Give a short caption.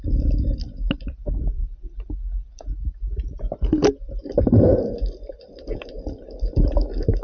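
Muffled underwater sound from a camera held below the surface while snorkeling: water moving around it, with many scattered clicks and crackles.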